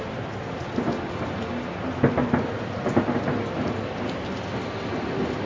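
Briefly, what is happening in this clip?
Fireworks display: a dense steady crackle with several booms going off over it.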